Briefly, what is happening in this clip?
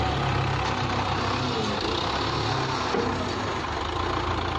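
Belarus 510 tractor's diesel engine running steadily as its front loader lifts and dumps a load.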